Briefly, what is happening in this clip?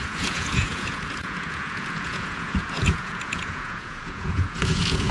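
Close handling noise of hands moving around the microphone.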